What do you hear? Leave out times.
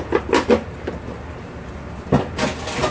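Metal spoon knocking on a ceramic plate and pan.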